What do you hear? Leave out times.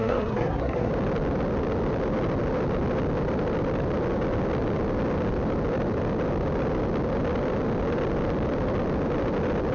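Kolb Mark III ultralight's engine running steadily in cruise flight, mixed with heavy wind rush over the microphone.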